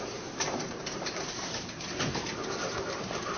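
A student slumped on his desk snoring softly in low, cooing breaths, over the faint scratch and tap of pencils on paper.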